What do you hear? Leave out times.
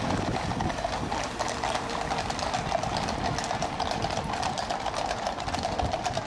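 Shod horses walking on a tarmac road, many overlapping hoofbeats clip-clopping steadily as a mounted column passes.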